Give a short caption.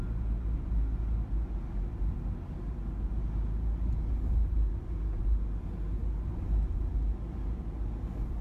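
Steady low rumble of a car's engine and tyres heard from inside the cabin while driving slowly, swelling and easing a little.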